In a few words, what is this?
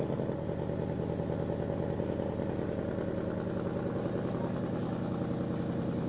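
car engine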